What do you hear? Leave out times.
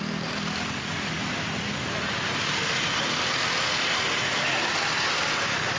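Steady road-traffic noise from motor vehicles: an even rush.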